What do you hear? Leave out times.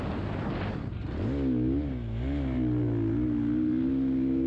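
Off-road motorcycle engine running hard while riding in sand, its revs rising and falling again and again as the throttle opens and closes.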